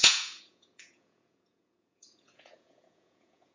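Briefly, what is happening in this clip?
Aluminium sparkling-water can cracked open: two sharp snaps of the pull tab.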